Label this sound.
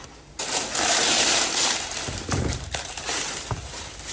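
plastic bag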